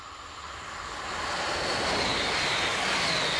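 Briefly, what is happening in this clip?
Siemens Desiro ML electric multiple unit (DB class 460) passing at speed.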